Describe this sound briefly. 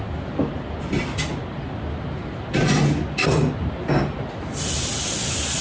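A few sharp knocks.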